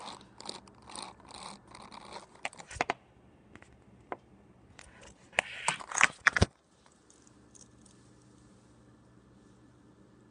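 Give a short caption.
Handling noise from a phone held close to its own microphone: rustling and scraping with several sharp knocks and clicks as fingers cover and shift the phone.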